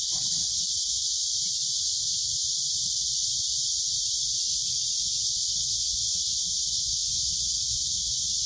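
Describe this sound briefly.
Insect chorus outdoors.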